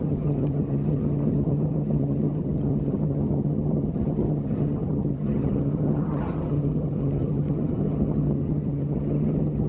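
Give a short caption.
Vespa GTV 300 scooter's single-cylinder engine running steadily on the move, with wind noise on the microphone.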